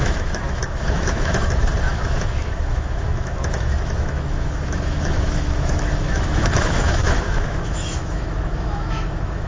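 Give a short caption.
Alexander Dennis Enviro500 double-decker bus heard from inside while driven hard: a heavy, steady engine and drivetrain rumble with road noise and rattling of the body and fittings.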